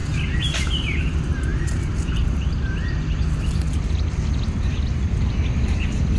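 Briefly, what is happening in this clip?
A steady low rumble of outdoor background noise.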